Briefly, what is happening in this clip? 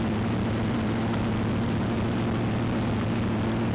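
Front-engine dragster's V8 with open zoomie headers running at a loud, steady idle.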